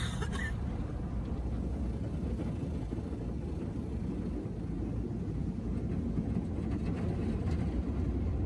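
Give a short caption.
Automatic car wash heard from inside the car: a steady low rumble of the wash machinery with water and foam washing over the windshield.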